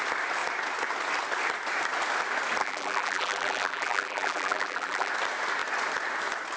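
A room of people giving a standing ovation, steady sustained applause of many hands clapping.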